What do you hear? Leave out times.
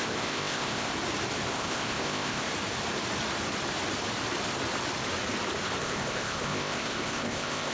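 Steady rush of a small stream cascading over rocks.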